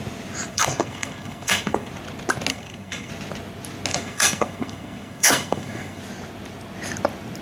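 A baby's mouth smacking and clicking while being spoon-fed puree: a scattered handful of short smacks, the loudest about five and a half seconds in.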